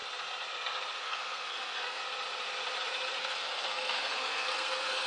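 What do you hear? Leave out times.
Tractor engine working under load while a Bomford Dyna-Drive cultivator churns through grass turf, with a steady hum over a dense rattle of soil and tines.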